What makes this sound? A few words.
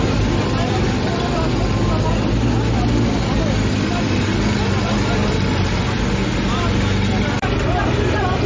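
diesel engine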